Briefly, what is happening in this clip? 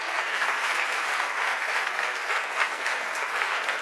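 An audience applauding.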